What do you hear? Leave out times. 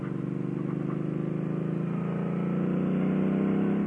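Suzuki Boulevard M50 motorcycle's V-twin engine pulling under acceleration, its pitch climbing slowly.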